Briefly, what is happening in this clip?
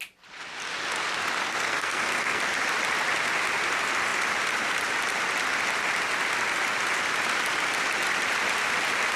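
A few brief clicks.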